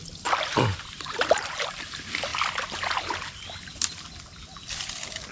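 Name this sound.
wading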